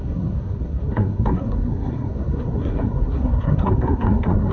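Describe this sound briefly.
A spoon pushing and spreading cooked macaroni and cheese in a glass baking dish: soft squishing with scattered light taps and scrapes against the glass, over a low rumble.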